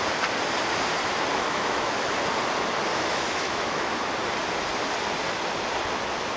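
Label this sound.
ocean surf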